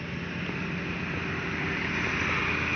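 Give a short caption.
Steady low hum of a distant motor over outdoor background noise.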